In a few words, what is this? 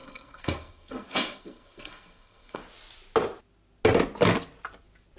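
kitchen tap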